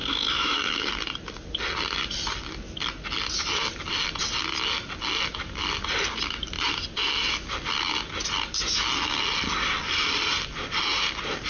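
Close, quiet chewing of dry cornstarch: a continuous fine squeaky crunching full of small crackles as mouthfuls are ground between the teeth.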